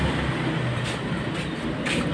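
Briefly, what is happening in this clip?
Screwdriver turning a screw into the trigger block of a homemade slingshot fish gun, with a few small clicks.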